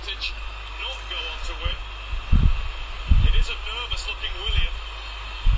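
A faint voice in the background with a steady low hum, and three short low thumps, the loudest about two seconds in.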